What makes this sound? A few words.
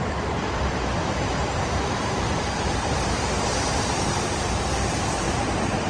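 train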